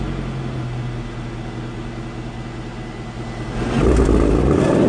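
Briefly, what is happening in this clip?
Land Rover Defender 90's 5.0-litre supercharged V8 idling just after starting, its idle easing down.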